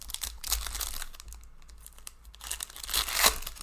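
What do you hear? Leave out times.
Foil wrapper of an Upper Deck hockey card pack being torn open and crinkled, in two noisy rips.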